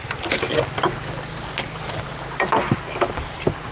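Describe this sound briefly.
Sharp blows of a hand tool on timber, struck in runs of several strikes with short pauses.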